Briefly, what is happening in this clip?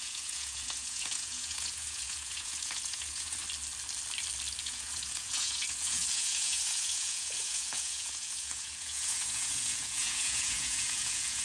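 Chicken pieces frying in hot sunflower oil on a flat iron pan.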